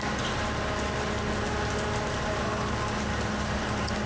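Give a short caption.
Car ferry Okesa Maru's engines and machinery running in a steady drone with several held tones while berthing.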